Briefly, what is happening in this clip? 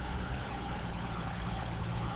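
Medium farm tractor's diesel engine running steadily under load while its rear rotary tiller churns wet paddy mud. The engine note shifts a little in pitch now and then, with a faint whine above it.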